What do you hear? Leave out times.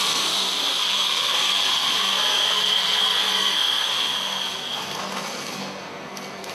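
Metal workshop noise.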